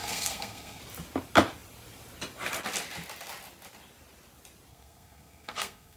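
Small sugar-bead sprinkles spilling and scattering, with rustling handling noise, a sharp tap about a second in and a smaller tap near the end.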